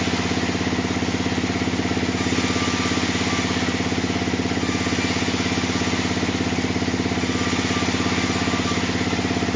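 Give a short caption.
Large log band sawmill running while sawing a log into boards: a steady drone from its drive.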